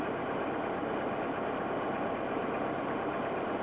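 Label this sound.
van engine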